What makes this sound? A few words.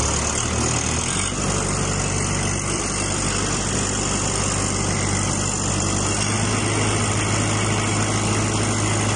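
concrete mixer pump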